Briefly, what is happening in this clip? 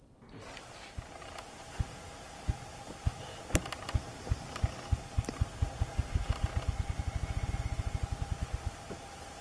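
Ruffed grouse drumming.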